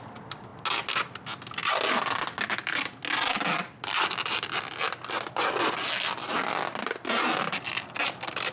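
Irregular scratchy, rasping strokes, each a fraction of a second long, with a few sharp clicks, from hands working at a motorcycle's handlebar and console area.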